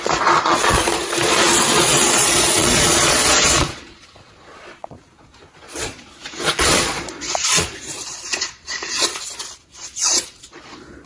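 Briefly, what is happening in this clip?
Wallpaper being torn off a plaster wall by hand.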